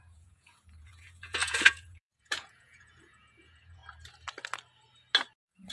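A farsa (hoe) chopping and scraping into dry, stony soil: a few separate strikes, irregularly spaced, the loudest about two seconds in. A low rumble comes in near the end.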